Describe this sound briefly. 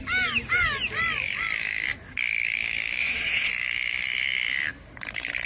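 Dolphin calls.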